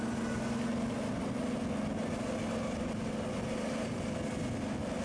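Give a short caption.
Ford Explorer's engine revving hard and holding high revs as the SUV churns through deep mud.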